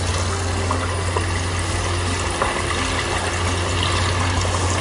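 Egg rolls deep-frying in a pot of hot oil: a steady sizzle and bubbling over a low steady hum.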